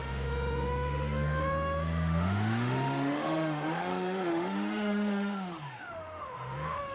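Rock-crawling buggy's engine revving hard under load as it climbs a steep rock face: the pitch climbs steadily for about three seconds, wavers up and down with the throttle, drops sharply about six seconds in, then rises again near the end.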